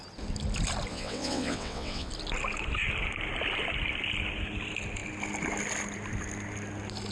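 Water sloshing and splashing against a waterproof action camera held at the surface as a snorkeler in fins swims off, with a couple of knocks on the housing. The sound turns muffled about two and a half seconds in.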